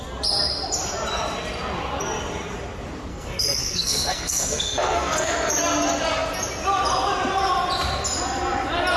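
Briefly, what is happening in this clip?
Basketball dribbled on a hardwood gym floor, with the voices of players and spectators echoing in the large gymnasium.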